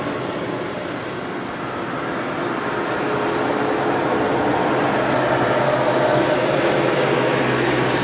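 A steady machine-like drone with a low hum, growing a little louder about halfway through.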